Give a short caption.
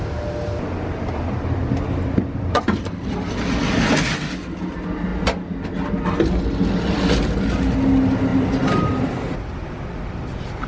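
Amtrak passenger train running, heard from inside the car: a steady low rumble of wheels on the track.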